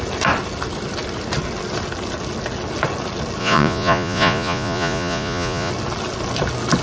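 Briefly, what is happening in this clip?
Thin-sliced beef and onions frying in a stainless steel skillet with a low, steady sizzle, while a spoon stirs and knocks against the pan.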